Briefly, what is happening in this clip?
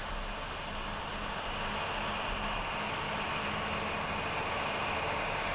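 John Deere 9RX 640 track tractor's diesel engine running steadily under load as it pulls a 42-foot vertical tillage tool and rolling harrow through the soil. It grows louder as the tractor approaches.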